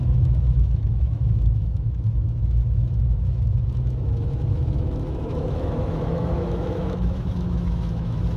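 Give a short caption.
Renault Mégane RS's turbocharged four-cylinder engine heard from inside the cabin, its note rising and falling as the revs change. Under it are a deep road and tyre rumble and the hiss of rain and spray on a soaked track.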